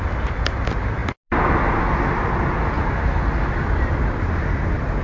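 Steady outdoor city background noise, broken by a brief total dropout about one and a half seconds in.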